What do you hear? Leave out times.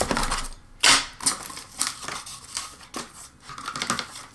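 A knife slitting, and hands tearing, the shrink wrap and cardboard of a hockey card box, with crinkling plastic and sharp clicks and knocks as the box and the tin inside are handled.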